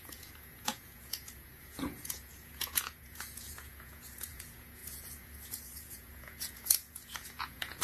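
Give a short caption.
Scattered sharp clicks and taps of a hard plastic protective case being fitted and pressed onto the upper half of a folding phone, with soft handling noise between them.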